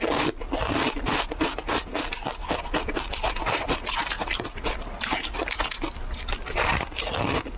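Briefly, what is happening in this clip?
Close-miked eating: a crumb-coated ice cream block being bitten and chewed, with dense crackly crunching that goes on throughout.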